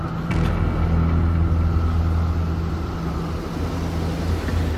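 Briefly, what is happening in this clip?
Low, steady droning note from a dark film score, a deep rumble.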